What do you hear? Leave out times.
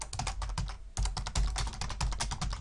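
Typing on a computer keyboard: a quick, steady run of keystrokes.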